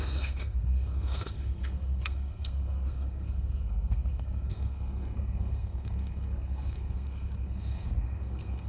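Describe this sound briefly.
Insects trilling steadily at one high pitch, over a low steady rumble, with scattered light clicks and scrapes from a fork and fingers picking apart a salt-crusted grilled fish on a plate.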